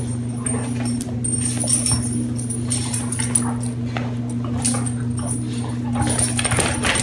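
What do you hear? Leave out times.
Two dogs play-fighting on a rug.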